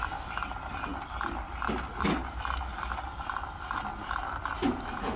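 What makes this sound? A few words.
toy fishing game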